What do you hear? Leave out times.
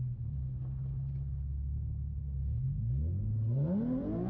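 Tuned Infiniti G37's 3.7-litre V6 revving hard while driving on snow, its pitch rising and falling over and over.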